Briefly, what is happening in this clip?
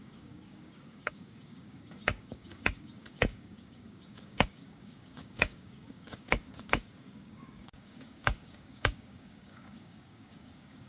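Sharp knocks and snaps of a machete and sticks being worked: a few single strikes.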